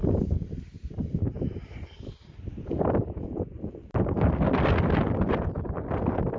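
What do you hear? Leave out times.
Wind buffeting the microphone in uneven gusts.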